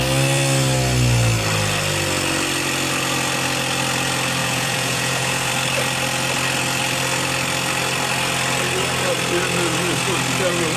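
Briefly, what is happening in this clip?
A compressed-air-powered Motorynka moped prototype's motor running.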